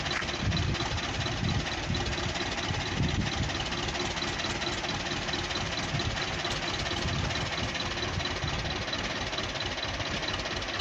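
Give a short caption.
Vladimirets T-25 tractor's two-cylinder air-cooled diesel engine idling steadily, with a few brief low surges as the hydraulics swing the V-plough's wings.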